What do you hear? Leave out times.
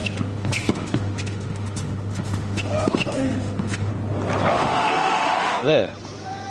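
Tennis match sounds.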